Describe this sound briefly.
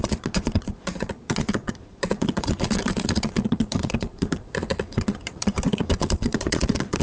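Typing on a computer keyboard.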